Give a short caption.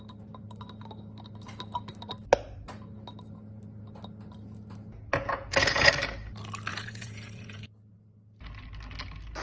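Coffee machine running as coffee streams into a glass. After it cuts off, small glassy clinks and taps follow.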